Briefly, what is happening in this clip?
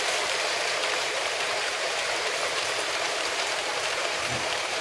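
Long Lego 60197 passenger train running on plastic Lego track: a steady rolling rattle of many plastic wheels with the electric train motors whirring, swelling as the train passes close, with a few soft knocks.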